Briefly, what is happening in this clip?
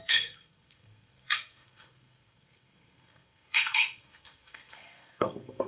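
A serving spoon clinking and knocking against a glass bowl and a container as sliced banana is scooped in: several separate knocks.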